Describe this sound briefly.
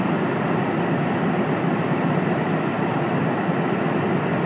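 Steady airplane cabin noise in flight: an even, unchanging rush of engine and airflow sound.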